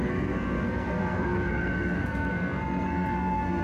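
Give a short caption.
Inside the passenger saloon of a ScotRail Class 334 electric multiple unit on the move: a steady rumble of wheels and running gear. Over it, the traction motors' whine falls slowly in pitch as the train slows for its next stop.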